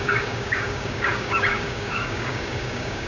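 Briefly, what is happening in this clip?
Loaded coal hopper cars rolling past: a steady low rumble with many short, irregular high-pitched squeaks over it.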